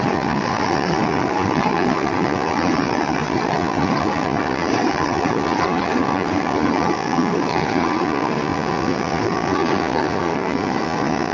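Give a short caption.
Hino concrete mixer truck's diesel engine revving up and held at high revs to spin the drum and discharge concrete: a loud, steady rumble that comes in suddenly with a quick rising rev.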